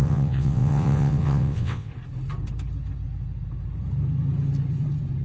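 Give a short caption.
Jeep Wrangler engine revving in repeated surges, its pitch climbing and falling again several times, as the Jeep works under load up a steep rock ledge.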